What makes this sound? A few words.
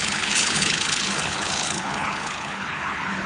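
go-kart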